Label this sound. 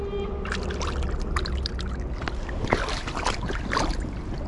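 water splashing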